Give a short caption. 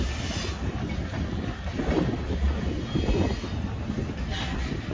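Centerbeam flatcars loaded with lumber rolling past on a Norfolk Southern freight train: a steady rumble of steel wheels on rail, with a run of irregular knocks as the wheels go over the track.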